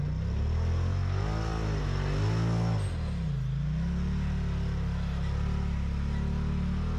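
Side-by-side UTV engine revving under load as it climbs a hill in two-wheel drive. Its pitch rises and falls several times about two to three seconds in, then holds steady.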